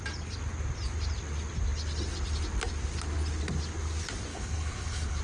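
Wind buffeting the microphone, a steady low rumble, with four sharp clicks about two and a half to four seconds in.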